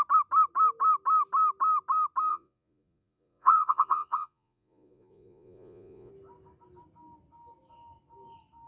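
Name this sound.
dove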